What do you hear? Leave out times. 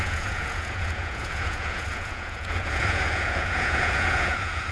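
Skis hissing over snow on a downhill run, with wind rumbling on the action-camera microphone.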